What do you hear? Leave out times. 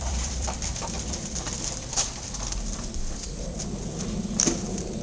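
A child's push tricycle rolling over an asphalt driveway, its wheels and frame giving scattered light clicks and rattles.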